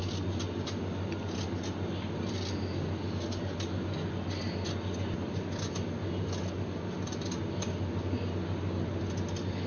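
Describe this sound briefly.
Small kitchen knife peeling the skin off a raw green mango: repeated short scraping strokes as the blade shaves through the firm peel, over a steady low hum.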